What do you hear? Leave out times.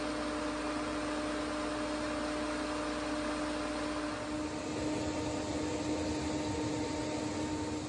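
Old propane-fired batch grain dryer running, its big fan giving a steady noise with a constant hum.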